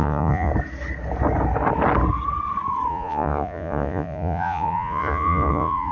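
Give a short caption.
A siren wailing.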